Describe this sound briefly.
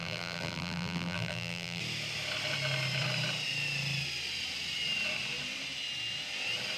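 A powerful universal motor running on an SCR phase-control speed controller.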